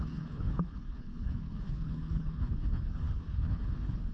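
A motorboat running at speed, its engine a steady low drone under the rush of water along the hull, with wind buffeting the microphone. There is a short thump about half a second in.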